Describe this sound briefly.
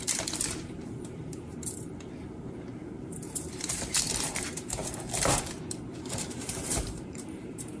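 Salt grinder being twisted over spaghetti squash halves, in short runs of fast, gritty clicks. Foil crinkles in between, and there are three sharp knocks.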